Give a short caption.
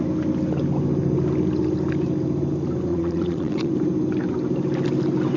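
Sea kayak on the move: water lapping and splashing at the hull and paddle.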